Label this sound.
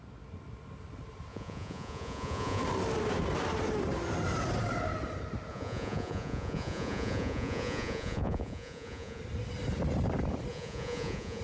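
freight train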